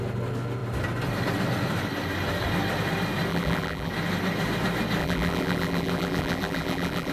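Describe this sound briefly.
Benchtop drill press running, its 3/8-inch bit cutting into quarter-inch steel plate lubricated with cutting oil: a steady motor hum under a rough grinding of the cut.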